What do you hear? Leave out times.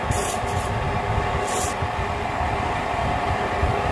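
Wood lathe running with a steady motor hum while a hand-held chisel scrapes into a spinning mahogany vase blank.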